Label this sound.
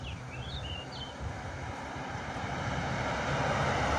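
vehicle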